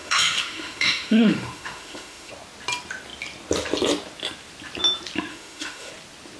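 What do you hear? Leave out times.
Spoon and chopsticks clinking and scraping against plates and bowls while eating, in irregular short taps with a few louder clusters.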